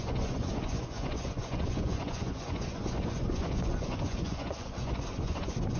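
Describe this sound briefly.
Belt-driven wooden sash sawmill running, its crank and reciprocating saw frame clattering in a fast, even rhythm over a low rumble.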